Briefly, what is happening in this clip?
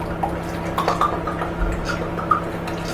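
Olive oil poured from a glass bottle onto a whole sea bass in a glass baking dish and worked over the skin by hand: faint, irregular wet drips, squishes and small clicks.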